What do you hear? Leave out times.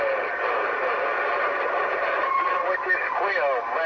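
Uniden HR2510 10-meter radio's speaker carrying a steady jumble of overlapping, hard-to-make-out voices from distant stations, thin and telephone-like in tone.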